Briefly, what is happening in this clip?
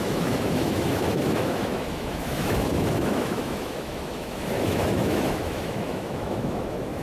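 Atlantic Ocean surf breaking on the beach, mixed with wind buffeting the phone's microphone.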